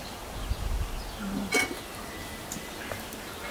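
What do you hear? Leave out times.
Water running and splashing in two long stretches.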